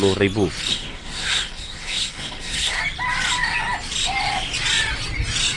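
Many caged songbirds chirping in quick, short notes, with a few brief whistled calls about three seconds in.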